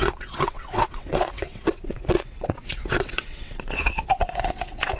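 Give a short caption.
Thin, hard ice being bitten and crunched in the mouth: a dense run of crisp cracks and crunches.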